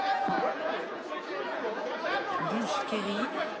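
Several voices talking over one another in unintelligible chatter, with a steady beep-like tone in the first moment and a single click about half a second in. One clearer voice comes in near the end.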